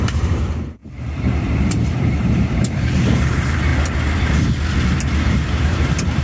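Steady rumble of a moving diesel-hauled ballast train heard from aboard, the locomotive and hopper wagons running along the track, with light clicks roughly once a second. The sound drops out briefly about half a second in.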